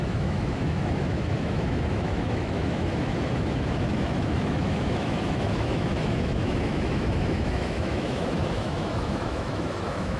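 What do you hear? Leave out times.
Steady, even rush of fast-flowing river water from the Youghiogheny River.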